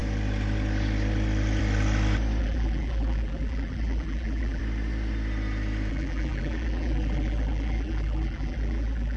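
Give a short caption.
Engine of a John Deere 2025R compact tractor, a three-cylinder diesel, running steadily as it pulls a rock rake across dirt. Its level swells and fades.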